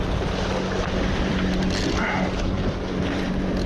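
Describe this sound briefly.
Wind buffeting the microphone and sea water washing against shoreline rocks, with a steady low hum underneath.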